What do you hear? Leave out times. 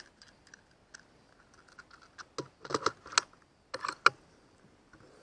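Irregular metallic clicks and clacks from handling an FX M4 PCP air rifle's magazine and action, in small clusters.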